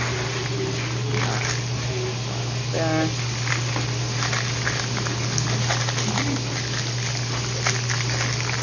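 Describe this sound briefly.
Clear plastic bag of Lego Technic pieces crinkling as it is handled and opened, with small irregular crackles, over a steady low hum from a running dishwasher.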